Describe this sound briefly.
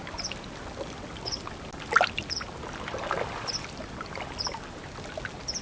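Pond water splashing and trickling, with several louder splashes, as of koi churning at the surface.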